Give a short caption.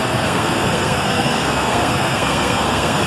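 Steady rushing of a waterfall and flowing river water.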